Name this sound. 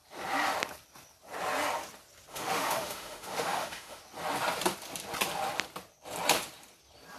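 rustling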